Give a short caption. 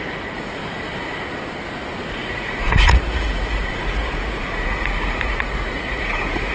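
Paddling a plastic Hobie fishing kayak: paddle strokes dipping and swishing in the water.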